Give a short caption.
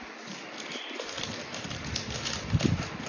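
Scattered light knocks and soft rustling of a paper wrapper being handled at a table.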